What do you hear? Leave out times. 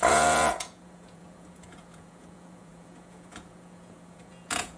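Spring-loaded solder sucker (desoldering pump) at work pulling solder off the lamp pins.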